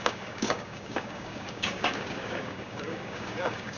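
Steady background noise broken by about six sharp knocks or clicks at irregular intervals, the loudest near the start.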